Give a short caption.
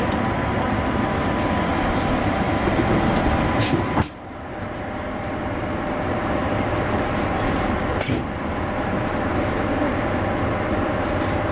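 Interior noise of a CAF articulated electric train: a steady hum and rolling noise in the passenger car.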